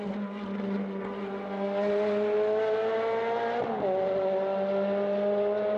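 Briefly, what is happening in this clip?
Ferrari F430's flat-plane V8 through a straight-piped exhaust, running hard on track.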